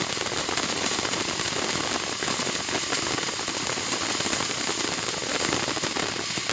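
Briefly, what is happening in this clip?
Great Grizzly Green Apple fountain firework spraying sparks: a steady hiss thick with fine crackling.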